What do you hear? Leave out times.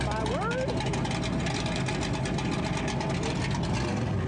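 1969 Dodge Charger's engine idling with a steady low rumble, heard close to the car's rear.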